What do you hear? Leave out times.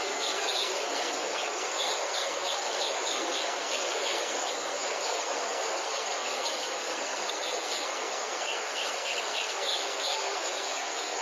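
Outdoor ambience: a steady hiss of insects.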